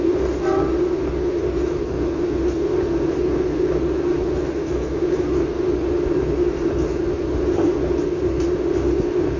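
Commuter train running at speed, heard from inside the carriage: a steady hum over an uneven low rumble.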